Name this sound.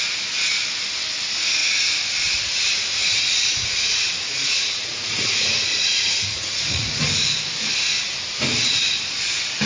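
hiss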